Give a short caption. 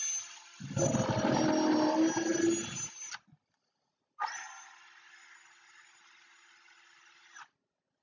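Cordless drill boring a bent twist drill bit into a 2x4 in two bursts, the drilling that straightens the bit.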